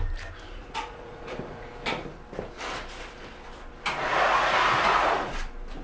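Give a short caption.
Plastic bag rustling, with a few sharp knocks, as it is folded around a block of clay.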